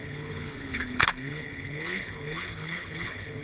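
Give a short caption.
Polaris snowmobile engine running as the sled rides a trail, its pitch rising and falling continually with the throttle.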